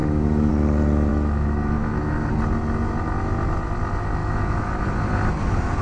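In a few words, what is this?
motorcycle engine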